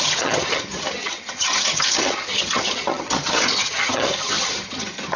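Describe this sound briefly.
Scissors cutting through packing tape along the edge of a cardboard box, with the cardboard and tape crackling and rustling in irregular short bursts.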